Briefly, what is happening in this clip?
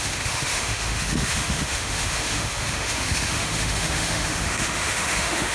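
A boat underway: wind buffeting the microphone over the rush of water along the hull, with a steady low rumble underneath.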